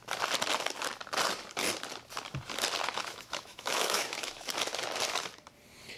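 A brown paper shipping bag crinkling and rustling as it is opened by hand, in a run of irregular crackly bursts that die down near the end.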